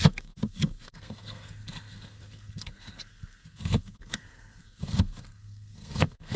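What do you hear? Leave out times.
Chef's knife cutting an onion on a thin plastic cutting mat over a plastic tote lid: irregular sharp knocks of the blade hitting the board.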